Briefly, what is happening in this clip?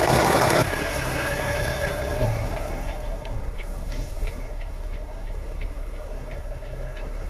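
Volvo FH 420 truck's diesel engine idling steadily. It is louder around the front of the truck.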